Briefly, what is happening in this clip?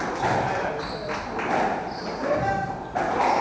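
Squash rally: repeated sharp smacks of the ball off the rackets and walls, with shoes squeaking on the wooden court floor, over the murmur of spectators' voices in the hall.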